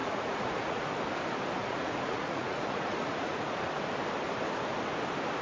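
River water rushing over rocks in a steady, even wash of noise.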